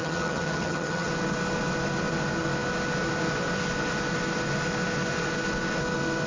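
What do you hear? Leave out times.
Grob G350 horizontal five-axis machining centre milling titanium: a steady whine over a constant hiss of cutting.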